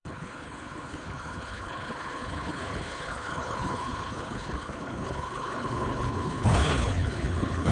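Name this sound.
motorcycle engine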